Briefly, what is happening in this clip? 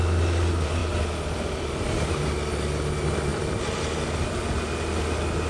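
BMW K1100LT's inline four-cylinder engine heard from the rider's seat under way, the engine note dipping and climbing again several times as revs change through the bends, over steady wind rush. A thin high whine rises and falls with the revs.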